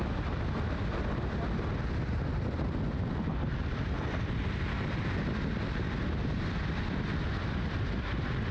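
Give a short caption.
Loud, steady wind buffeting on the microphone of a camera moving at road speed: a dense low rumble, with vehicle and road noise under it.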